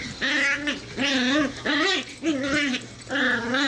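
A wiener dog and a puppy vocalizing as they wrestle in play: a quick run of short, high, wavering yips and growls, about two a second.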